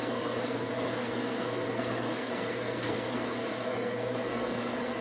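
Metal lathe running steadily at about 500 RPM while a carbide-tipped boring bar takes a light clean-up pass inside an aluminium bore.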